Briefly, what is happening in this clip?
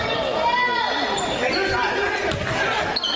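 Basketball bouncing on a hardwood gym floor under spectators' and players' voices.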